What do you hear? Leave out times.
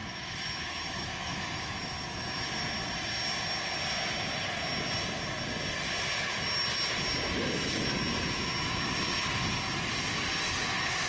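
A Bombardier Challenger 350 business jet taxiing, its two Honeywell HTF7350 turbofans running at low taxi power with a steady high whine.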